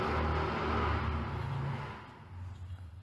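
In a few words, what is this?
rumble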